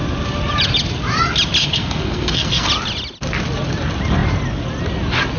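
Birds chirping in short, quick clusters of rising and falling notes over a steady low background rumble. The sound briefly cuts out a little past halfway.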